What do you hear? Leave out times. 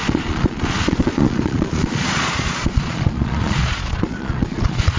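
Fireworks display going off in a dense, rapid barrage.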